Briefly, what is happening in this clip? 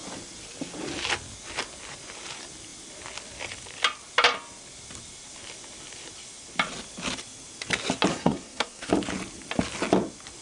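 A kitchen knife cutting into a raw pumpkin: irregular cutting and scraping strokes with knocks, over a steady faint hiss.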